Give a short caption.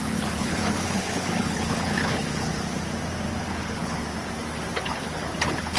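Halla 130 wheel excavator working: its diesel engine runs steadily, with scattered knocks and clanks as the bucket digs out broken concrete road and loads the rubble into a tractor trolley.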